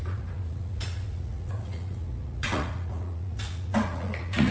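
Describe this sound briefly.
Knocks and clicks of plastic weather-station parts being handled and set down on a wooden table.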